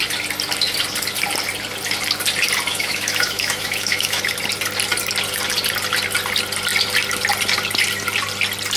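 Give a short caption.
Water running down an Azul Macaubas quartzite fountain column and splashing into its stone basin: a steady, dense trickle of fine drips, with a faint steady low hum underneath.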